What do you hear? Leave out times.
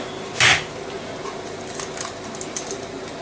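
Eggs cracked against the rim of a stainless steel bowl and their shells handled while separating whites from yolks: a scattering of short sharp clicks and taps.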